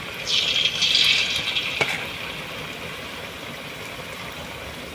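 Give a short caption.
Battered saba banana fritters deep-frying in hot oil in a wok: a steady sizzle that swells louder several times, with a few short clicks.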